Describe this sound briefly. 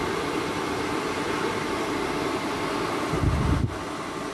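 Hair dryer blowing steadily, with a faint motor whine, heating a phone screen to soften its adhesive.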